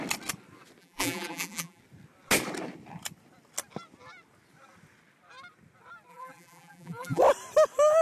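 Three shotgun shots about a second and a quarter apart, fired at a flock of Canada geese, with the geese honking; the honking is faint in the middle and loud from about seven seconds in.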